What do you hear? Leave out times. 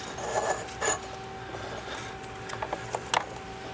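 Hands working a braided rubber hose and its fittings around an engine's intake manifold.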